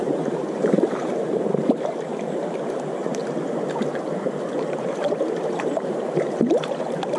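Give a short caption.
Shallow stream running over stones close by, a steady rushing with small splashes and clicks scattered through it.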